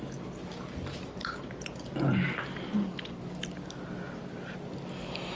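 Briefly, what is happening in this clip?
Someone chewing crunchy chips: a few sharp, separate crunches over a quiet background.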